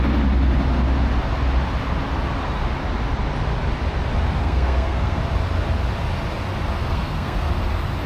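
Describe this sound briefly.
City road traffic.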